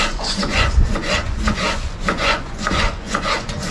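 Rhythmic rasping strokes, about four a second, of food being cut or worked by hand in kitchen preparation.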